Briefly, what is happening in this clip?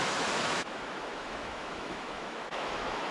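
Rushing flow of the Virgin River in The Narrows slot canyon, a steady wash of water noise.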